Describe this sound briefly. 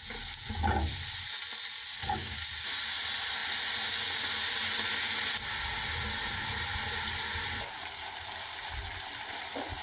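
Garlic and king oyster mushrooms sizzling in a frying pan on a gas burner, stirred with a wooden spatula.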